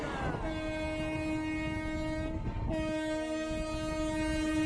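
Indian Railways locomotive horn sounding two long steady blasts with a short break between them, over the rushing noise of a train running at speed on the track.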